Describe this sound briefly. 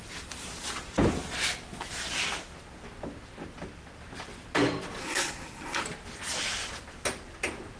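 Irregular sharp clicks and snaps, with scraping and rustling between them, as the plastic wire ties holding wiring harnesses to a Dometic RV refrigerator cooling unit are cut and the harness is worked loose along the metal cabinet.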